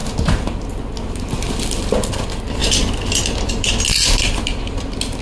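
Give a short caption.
Items and packaging being handled.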